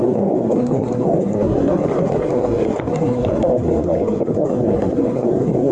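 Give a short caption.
Gravel bike rolling at speed over a loose gravel track: steady rough tyre noise on the gravel, mixed with wind on the microphone.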